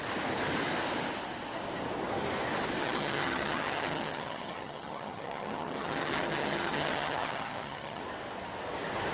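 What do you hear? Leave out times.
Ocean surf: waves breaking and washing in.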